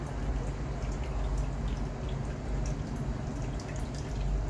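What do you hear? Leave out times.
A Turkish Angora cat lapping water from the top of a plastic water jug: soft, irregular wet clicks over a steady low hum.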